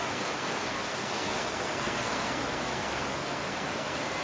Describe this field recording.
Recording from supports on side of pier of waves breaking on beach.